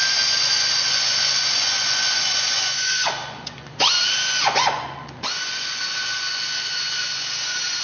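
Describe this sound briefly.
Power tool running almost without pause, spinning out bolts from the cylinder head of a Subaru EJ253 flat-four through a long extension.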